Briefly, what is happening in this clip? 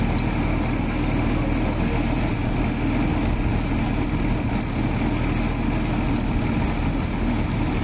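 A Valtra tractor's diesel engine running steadily as it drives a PTO corn thresher, with the threshing drum whirring and corn being fed through it.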